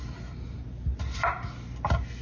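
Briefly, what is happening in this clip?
Chef's knife cutting peeled potatoes into chunks on a wooden cutting board.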